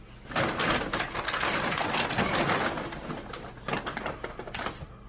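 Dry dog kibble being poured into a dog bowl, a dense rattle of many small pieces for about two seconds, then a few lighter rattles as the last pieces settle.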